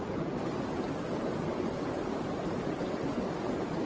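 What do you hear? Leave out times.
A small mountain stream rushing and splashing over mossy rocks, close and steady.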